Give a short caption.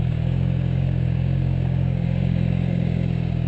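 Suzuki GSX-R600 sport bike's inline-four engine running while riding.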